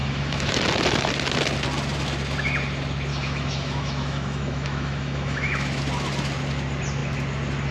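Australian magpie beating its wings in a birdbath while bathing: a loud, rapid burst of splashing and flapping about half a second in, lasting about a second.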